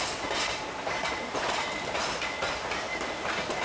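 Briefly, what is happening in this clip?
Narrow-gauge passenger cars rolling past at low speed, their wheels clicking and clanking irregularly over the rail joints.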